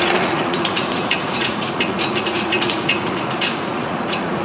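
Light, irregular metallic clicks, several a second, of a spanner and hand working the threaded nut of a grit blaster's airline hose fitting loose. A faint steady hum runs underneath.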